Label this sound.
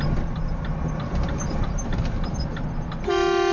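car horn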